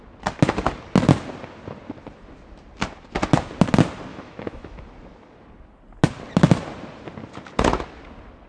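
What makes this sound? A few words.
fireworks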